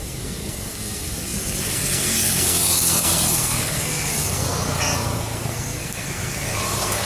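Road traffic passing close by: a steady engine rumble that swells as a vehicle goes by about two and a half seconds in. A short cat meow comes around four and a half seconds in.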